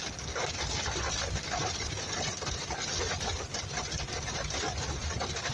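Heavy rain pattering faintly on a parked car's roof and windows, heard from inside the cabin as a dense spatter of tiny drop hits.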